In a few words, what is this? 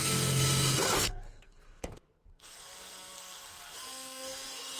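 drill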